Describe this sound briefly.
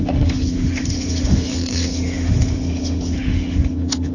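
A boat motor running with a steady, even hum, and a few faint clicks and knocks scattered through.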